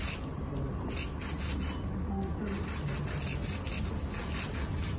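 Rubbing and rustling of a wrapped packet as it is lifted and handled, with scattered small clicks and faint murmuring voices in the background.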